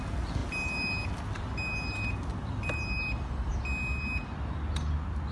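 Reverse-warning beeper of an Eleksa E-Rider electric mobility scooter sounding while it backs up: a high-pitched beep about half a second long, five times at about one a second, stopping about four and a half seconds in. A steady low rumble runs beneath.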